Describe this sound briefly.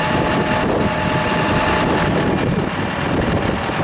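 John Deere 5085E tractor's four-cylinder turbocharged diesel engine running steadily as the tractor drives slowly past.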